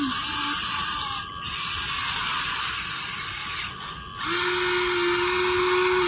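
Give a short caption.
Huina 1593 RC excavator's small electric motors and gearboxes whining in repeated short bursts, each rising in pitch, holding and falling away, with a gritty gear noise, as the arm and bucket dig and swing to load the dump truck.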